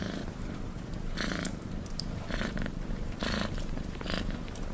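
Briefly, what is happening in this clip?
A domestic cat purring steadily.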